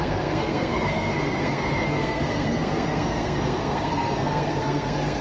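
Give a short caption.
Rodalies electric multiple-unit train running through an underground station platform, a steady rumble of wheels and motors with a faint high whine that slowly falls in pitch.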